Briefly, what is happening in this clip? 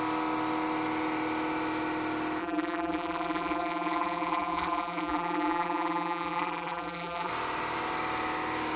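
A 29-gallon piston air compressor running steadily, with a fast, even pulsing under a steady hum. It comes on just before this point, as when it cycles to refill its tank.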